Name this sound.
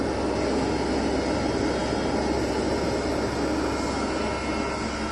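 centrifuge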